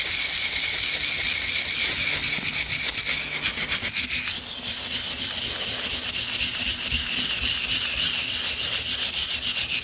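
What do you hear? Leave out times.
A rag rubbing over a copper sledge hammer head in short, quiet strokes.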